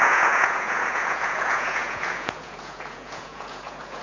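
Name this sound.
applause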